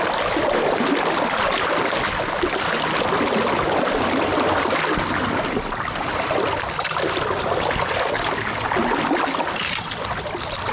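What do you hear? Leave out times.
River water sloshing and swirling around a wading angler, with scattered small splashes and drips.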